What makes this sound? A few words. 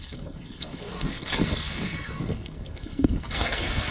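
wind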